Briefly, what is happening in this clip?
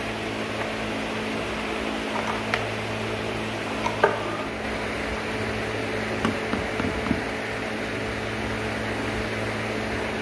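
Electric router running at full speed.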